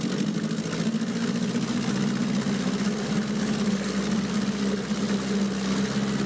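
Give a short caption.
1972 Evinrude 4 hp Lightwin two-stroke twin-cylinder outboard running steadily in a test tank, on its first run in a couple of years.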